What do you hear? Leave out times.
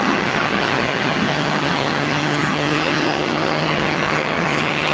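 Boeing 777-200LR's GE90 turbofan engines running steadily as the airliner taxis, with a faint engine tone that rises slightly. Strong wind buffets the microphone.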